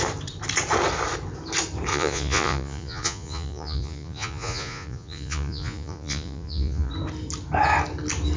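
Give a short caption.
A person chewing a handful of rice eaten by hand.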